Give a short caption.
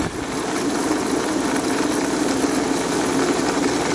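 Benchtop drill press running steadily while a very small twist bit drills a row of small holes in a wooden beam.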